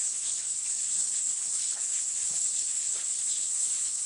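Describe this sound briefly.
Garden hose spray nozzle jetting water in a loud, steady hiss, with a few faint short ticks here and there.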